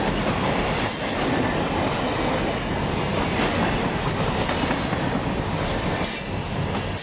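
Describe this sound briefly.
CSX freight train's open-top cars rolling past, the wheels rumbling and clacking over the rails.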